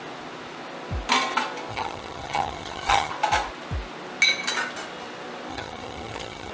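Bowl and spatula knocking and clinking against a steel wok as diced potatoes are tipped in, a scatter of sharp clinks, some with dull thumps, mostly in the middle of the stretch.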